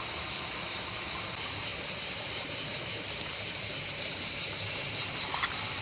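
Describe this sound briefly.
River water running over stones, with insects chirping steadily.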